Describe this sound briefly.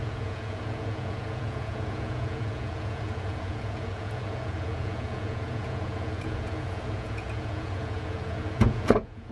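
A steady low mechanical hum, like a fan or small motor running.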